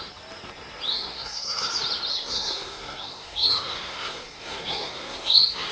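Songbirds singing: a quick run of high notes about half a second in, then short, sharp high chirps about every two seconds.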